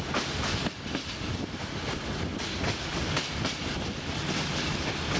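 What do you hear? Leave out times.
Passenger train running along jointed track, heard from an open coach window: wheels clicking over the rail joints over a steady rumble of the running gear, with the low hum of the LDH diesel-hydraulic locomotive's engine ahead.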